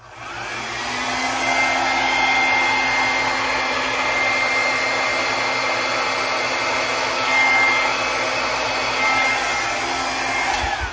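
Hair dryer blowing steadily over a canvas, pushing wet acrylic paint outward in a Dutch-pour 'bump out'. It starts just under half a second in and cuts off near the end.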